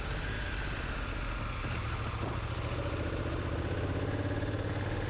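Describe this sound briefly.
Motorcycle engine running on the move, with wind rushing across the handlebar-mounted camera's microphone.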